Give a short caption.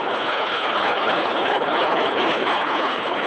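Rushing airflow buffeting the microphone of a camera worn in paraglider flight.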